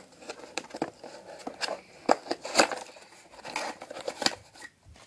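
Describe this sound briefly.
Plastic packaging crinkling and rustling as a clay sushi-maker kit is unpacked from its cardboard box, its clear plastic bag and green plastic mould handled.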